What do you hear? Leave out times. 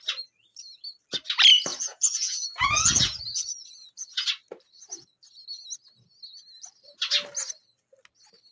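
Common myna nestlings begging for food with rapid, high-pitched chirps while being fed.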